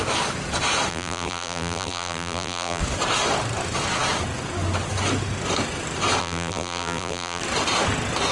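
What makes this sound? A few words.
footsteps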